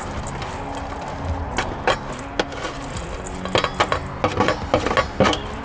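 Roasted potato cubes scraped off a metal sheet pan into a stainless steel bowl with a slotted spatula: scattered clinks and scrapes, thickening into a quick run of knocks about three and a half seconds in.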